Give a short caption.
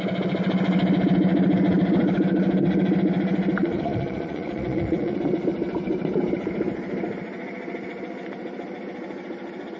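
Boat engine heard through the water by an underwater camera.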